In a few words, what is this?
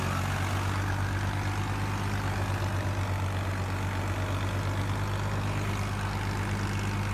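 tractor engine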